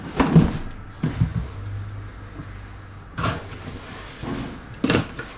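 Handling noise as a cardboard box is moved and set down on a table: a handful of separate knocks and thuds, the loudest about half a second in.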